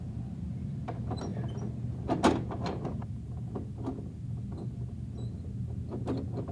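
Plastic toy garbage truck being handled: a series of short plastic clicks and knocks, the loudest about two seconds in, over a steady low hum.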